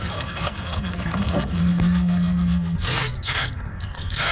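Electric toothbrush scrubbing a throttle body coated in carburetor cleaner, its motor buzzing steadily for about a second. This is followed by hissing sprays from an aerosol can of carb cleaner: two short bursts about three seconds in and a longer one near the end.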